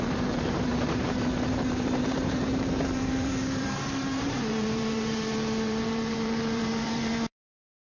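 Honda Civic's K20 four-cylinder engine running at a steady, held speed, its note stepping down slightly about four and a half seconds in. The sound cuts off abruptly near the end.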